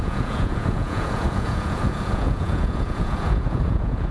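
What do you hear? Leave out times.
Steady wind rush and road noise while riding a motorcycle through city traffic, with a faint steady whine throughout.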